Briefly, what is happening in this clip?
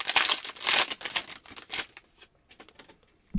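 A foil trading-card pack being torn open and crinkled by hand.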